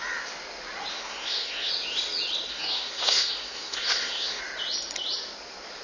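A bird singing a quick run of high, repeated chirps, about three a second, starting about a second in and stopping near the end, with a couple of sharp clicks in the middle.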